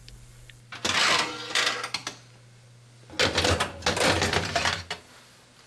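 Wire oven racks being slid out of a wall oven's cavity: two stretches of metal rattling and sliding, the first about a second in and the second from about three and a half seconds in.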